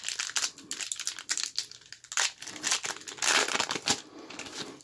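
Crinkly plastic wrapper of a 1990-91 SkyBox basketball card pack being torn open and crumpled in gloved hands: a rapid run of crackles, loudest about three and a half seconds in, dying down near the end.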